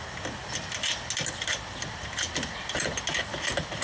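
Light, irregular metallic clicks and clinks as a washer and nut are fitted by hand onto a mirror-bracket bolt.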